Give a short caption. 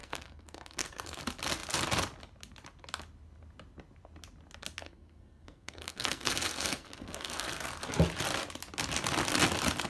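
Clear plastic bags around model-kit runners crinkling as the bags are lifted out of the box and handled.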